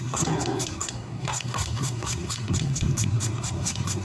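Fine sandpaper wet with diesel rubbed by hand around inside the bore of a Yamaha Vega ZR cylinder block, in quick rhythmic scraping strokes. The bore is being smoothed until it is almost slick, so the oversize piston will go in.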